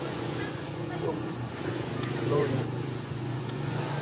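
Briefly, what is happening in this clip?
Voices in the background over a steady low hum, like an idling engine.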